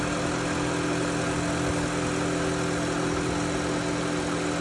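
Car engine idling with its A/C compressor clutch engaged and the compressor running, a steady hum with several fixed low tones. The compressor is working and cooling, though the system is low on refrigerant.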